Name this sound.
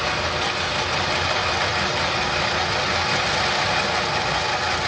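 band saw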